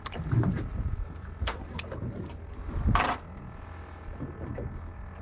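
Fishing boat on the water: a steady low rumble with scattered clicks and knocks from handling the rod and catch. About two and a half seconds in there is a short, louder rush as a sheepshead is hoisted out of the water and swung aboard.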